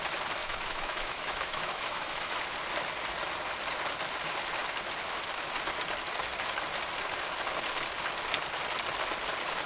Soundscapes > Nature
Rain falling onto concrete and plastic covers
Rain falling onto concrete and plastic garden furniture covers. Initially heavy, easing off for a bit then coming back for a second heavy burst, tailing off to a alight drizzle with louder drips and splashes. Recorded with Tascam DR-40X.